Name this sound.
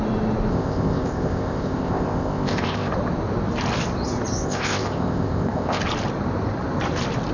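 water splash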